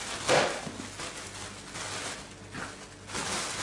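Thin plastic food bag rustling and crinkling as it is opened and handled and pieces of raw chicken are slid into it, with a sharp crackle about half a second in and a longer rustle near the end.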